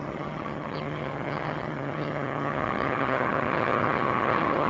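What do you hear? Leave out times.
Jet airplane flying past overhead.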